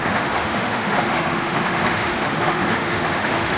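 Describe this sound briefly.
ChS7 twin-section electric passenger locomotive, a Škoda-built DC machine, pulling a passenger train slowly away from a standstill. A steady running noise.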